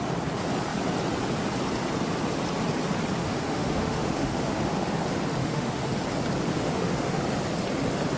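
River water rushing and churning over rocks in a small whitewater cascade, a steady unbroken rush close to the microphone.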